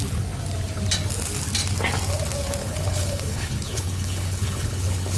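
Skewered chicken wings sizzling over a charcoal fire, the embers crackling with scattered sharp pops, over a steady low hum.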